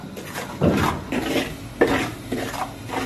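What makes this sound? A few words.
spoon stirring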